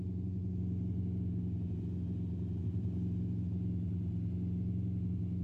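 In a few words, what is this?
car engine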